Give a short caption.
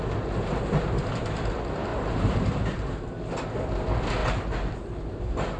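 Toronto subway train running through a tunnel, heard from inside the leading car: a steady rumble of wheels on rails with a few sharp clicks.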